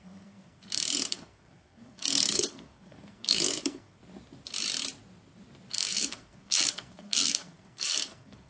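Socket ratchet wrench clicking on each back-swing as it turns the press screw of a motorcycle chain breaker tool, pushing a rivet pin out through a chain link. The clicking strokes come about every second and a quarter at first, then quicker, about two a second, from about halfway on.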